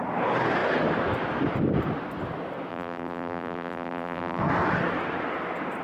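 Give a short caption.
Road traffic passing close by.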